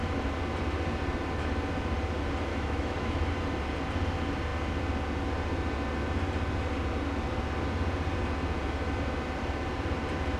Sound effects > Other mechanisms, engines, machines
Ferryboat engine and exhaust system at cruise speed. Recorded between Calapan city and Batangas city (Philippines), in August 2025, with a Zoom H5studio (built-in XY microphones).